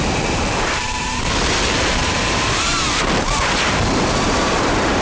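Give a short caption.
FPV racing quadcopter's brushless motors and propellers whining, the pitch dipping and climbing with the throttle, under heavy wind rush on the onboard camera's microphone.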